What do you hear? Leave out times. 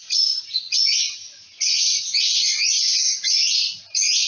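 A colony of zebra finches calling: many short, high chirps in quick succession, overlapping.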